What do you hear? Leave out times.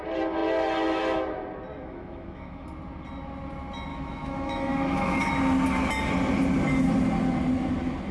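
Freight locomotive air horn sounding a chord, over the rumble of a passing train.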